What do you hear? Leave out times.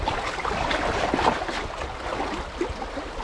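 Small waves lapping and splashing against shoreline rocks, an irregular wash of water.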